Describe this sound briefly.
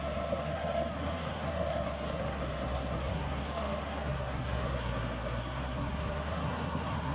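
Kubota L5018 SP tractor's diesel engine running under load as it pulls a rotary tiller through a flooded paddy. Its engine speed rises and falls slowly.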